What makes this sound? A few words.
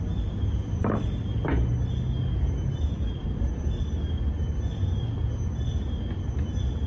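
outdoor ambience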